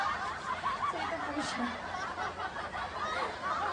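A woman laughing and giggling, with indistinct voices.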